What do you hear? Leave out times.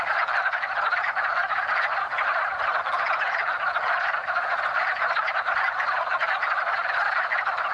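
Breeding chorus of many male wood frogs calling at once, a dense, unbroken mass of overlapping calls.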